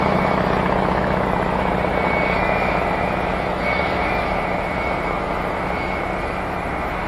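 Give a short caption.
Boeing 757 jet engines during the landing rollout.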